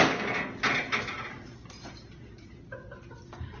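A loud clattering crash of hard objects with a brief metallic ring, followed by two smaller knocks about a second in, as something is knocked over or slammed down in anger.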